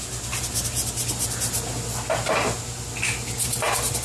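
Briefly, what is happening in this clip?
Kittens' paws and claws scratching and rubbing on a cardboard box.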